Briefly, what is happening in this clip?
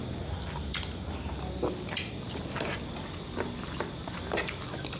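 Eating sounds with scattered sharp clicks.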